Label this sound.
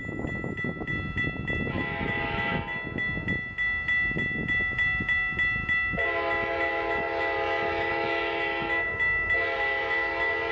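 train horn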